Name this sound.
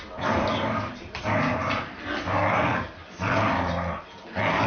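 dog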